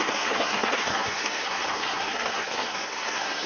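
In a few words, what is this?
creek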